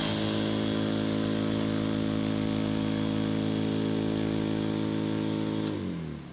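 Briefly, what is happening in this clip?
1970s Electrolux 504 upright vacuum cleaner starting up for its first run.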